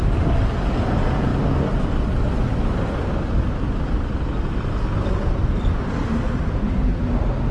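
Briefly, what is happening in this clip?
Road traffic noise on a city street, steady throughout.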